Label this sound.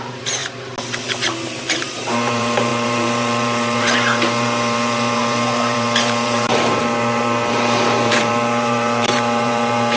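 impact driver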